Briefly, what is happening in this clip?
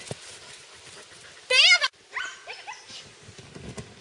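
A dog barking in several short barks while running an agility course, mixed with a handler's called commands.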